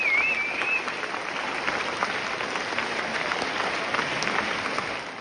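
Audience applauding, a dense patter of many hands clapping, with a brief wavering high tone in the first second; the applause cuts off abruptly near the end.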